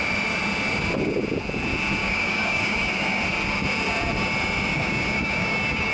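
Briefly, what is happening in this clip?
Electric trains at a railway platform: a steady mechanical hum with a continuous high, even whine, broken by a few faint knocks.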